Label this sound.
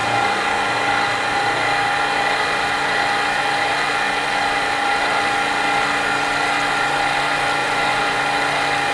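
milling machine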